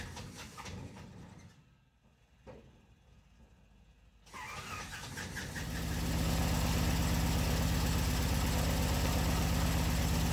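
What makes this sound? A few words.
aircraft engine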